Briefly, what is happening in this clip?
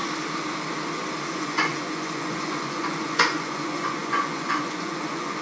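Pancakes frying in two pans with a steady sizzle, broken by a few light kitchen knocks and clinks of bowl and utensils.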